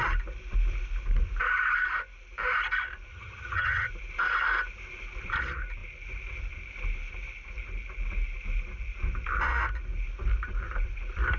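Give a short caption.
RS 600 dinghy planing fast.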